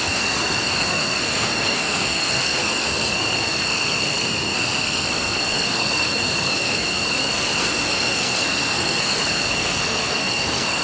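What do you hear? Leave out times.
F-15E Strike Eagle's twin Pratt & Whitney F100 turbofan engines idling on the ground: a loud, steady rush with a high turbine whine at several fixed pitches.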